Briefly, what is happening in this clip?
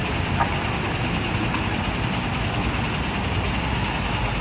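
Steady city street noise with vehicle engines running.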